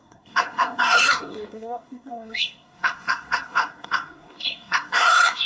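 Male domestic turkeys gobbling in full strutting display: rapid rattling bursts of short notes, loudest about half a second in and again near the end, with a quicker string of notes in the middle.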